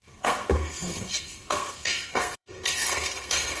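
Metal spoon scraping chopped roasted nuts off a plate into a steel mixing bowl of flour, with a series of irregular sharp clinks of the spoon against the plate and bowl.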